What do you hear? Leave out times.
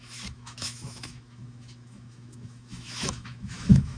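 Trading cards sliding and rubbing against each other as they are flipped off a stack one at a time, a series of short scattered swishes, over a low steady hum.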